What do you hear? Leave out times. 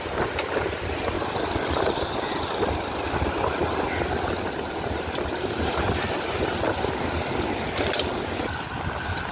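Steady wind rumble on the microphone of a moving bicycle with road traffic running underneath.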